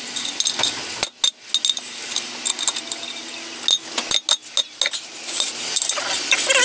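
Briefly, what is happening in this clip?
Hand socket ratchet and steel tools clicking and clinking on the casing bolts of a Peugeot BE4 gearbox as they are undone: irregular sharp metallic clicks, in close runs at times.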